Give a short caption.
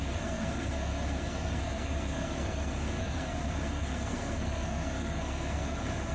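Heavy vehicle's engine running steadily: a low drone with a few steady tones above it, unchanging in level throughout.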